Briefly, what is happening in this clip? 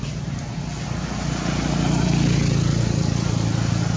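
Engine noise of passing road traffic.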